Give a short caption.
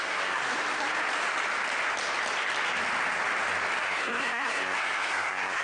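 Audience applauding steadily in a large hall.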